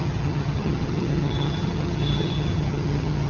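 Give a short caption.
Steady low vehicle rumble.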